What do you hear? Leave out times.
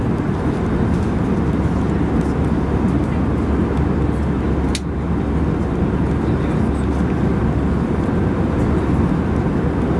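Airbus A320 cabin noise in cruise: a loud, steady low rush of airflow and engine noise.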